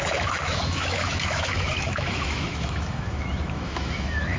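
Lake water splashing around hands and a large mirror carp held in the shallows as it is released, loudest for the first couple of seconds and then quieter sloshing, over a low steady rumble.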